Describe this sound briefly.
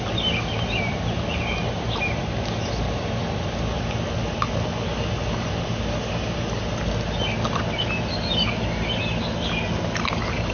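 Steady low background hum with birds chirping in short bursts now and then.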